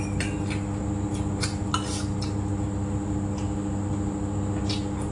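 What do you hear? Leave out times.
Chopsticks and a spoon clinking now and then against a stainless-steel bowl during eating.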